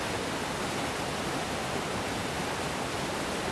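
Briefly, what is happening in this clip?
Small waterfall: a mountain stream cascading over granite boulders, a steady, unbroken rush of water.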